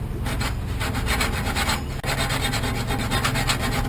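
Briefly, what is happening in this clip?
A bare hacksaw blade, held in a gloved hand, sawing back and forth into the side of a rusted, seized steel suspension bolt on a Suzuki Jimny's trailing arm mount. It makes a steady rasping with a few brief pauses, as it cuts a nick into the thread so the stuck nut will loosen.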